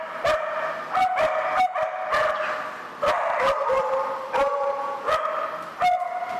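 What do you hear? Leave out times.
Dogs barking and yipping in rough play, with calls coming one after another in quick bursts and brief lulls, and sharp clicks between them.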